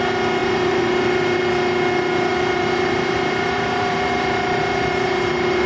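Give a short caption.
The hydraulic pump and 12 hp motor of a 1999 Adira 165-ton CNC hydraulic press brake running, a steady, even whine that holds one pitch.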